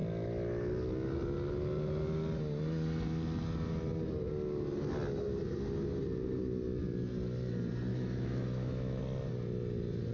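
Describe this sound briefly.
Pit bike engine heard onboard during a fast track lap, revving up on the straights and dropping back as the rider rolls off for the corners, several times over.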